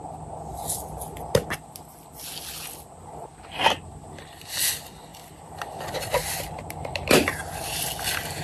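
Hands handling small plastic containers and craft glitter: light clicks and short shaking rustles, with one sharp plastic snap just before seven and a half seconds in that is the loudest sound.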